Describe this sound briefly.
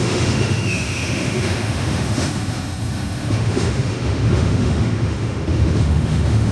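Container wagons of a freight train rolling steadily past on the rails.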